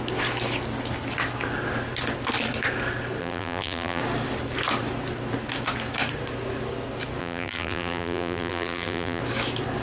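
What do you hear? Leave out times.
Irregular soft crackles and squishes of thick gray slime coating a head and clothing, over a steady low hum.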